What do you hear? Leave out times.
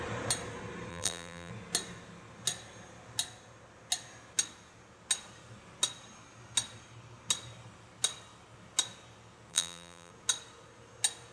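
Hammer blows on a steel driver set on a valve guide in a diesel generator engine's cylinder head, driving the guide.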